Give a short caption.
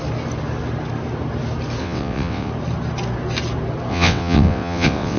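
Vinyl LP record jackets being flipped forward by hand in a crate, the cardboard sleeves slapping and knocking against each other.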